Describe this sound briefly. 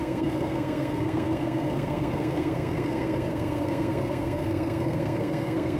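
Drill press motor running at a steady speed with a sanding spindle in the chuck, sanding out the centre hole of a wooden ring blank with a brass layer: a constant even hum.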